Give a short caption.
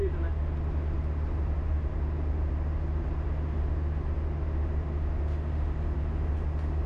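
Steady low engine drone heard from inside a moving vehicle, with faint voices talking now and then.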